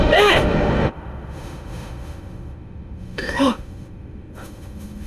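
Busy background noise with a loud, short sound falling in pitch just before it cuts off, about a second in. Then a quiet room with a few short, breathy voice sounds.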